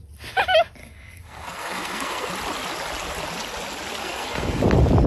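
Wind on the microphone: a steady rushing noise that becomes a loud low rumbling buffet about four and a half seconds in.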